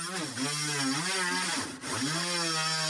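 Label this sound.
drill press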